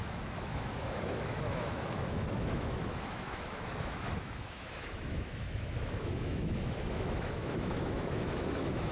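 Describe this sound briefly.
Ocean surf breaking and washing through the shallows at the water's edge, with wind buffeting the microphone.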